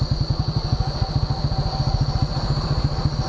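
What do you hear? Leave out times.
Motorcycle engine running as the bike rides along.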